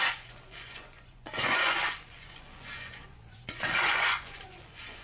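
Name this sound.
corn kernels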